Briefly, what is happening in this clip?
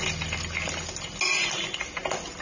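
Paneer cubes frying in hot oil in a pan.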